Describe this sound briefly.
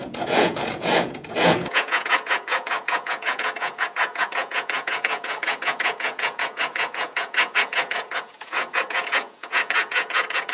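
Half-round rasp stroked back and forth across a wooden drawknife handle blank, shaping the wood with dry scraping strokes.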